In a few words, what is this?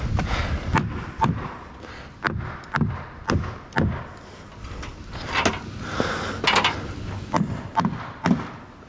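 nail gun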